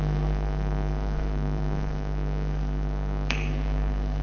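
Steady electrical mains hum, a constant buzz, with one sharp click about three and a half seconds in.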